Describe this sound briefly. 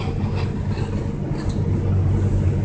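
A handheld rotary cutter rolling through knit T-shirt fabric on a floor, with faint scraping and scattered small clicks from the blade and fabric.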